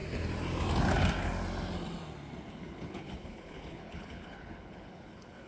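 A motor vehicle passing close by, growing louder to a peak a little over half a second in and then fading away over the next few seconds.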